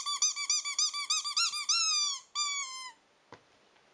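Squeaky rubber ball toy being chewed by a German Shepherd: a rapid run of short squeaks, about six a second, then two longer squeaks falling in pitch. The squeaking stops about three seconds in, and a faint click follows.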